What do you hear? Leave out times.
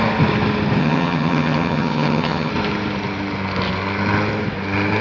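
Off-road 4x4 engines revving hard under load, the pitch climbing and falling as the throttle is worked and the wheels churn through mud and leaves.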